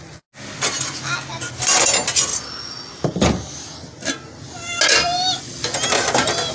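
Clatter of dishes and utensils: several separate sharp clinks and knocks, plus a short cat meow about five seconds in.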